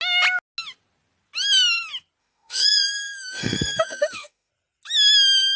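Cats meowing in a string of loud, high cries: a quick run of short mews in the first second, then three longer drawn-out meows. The middle meow has a rough, noisy edge, and the last is a long steady cry near the end.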